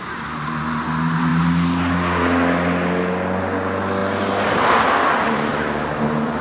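Road traffic passing close by: a steady low engine hum builds over the first second or so, then a broad rush of tyre and engine noise peaks as a car goes past about five seconds in.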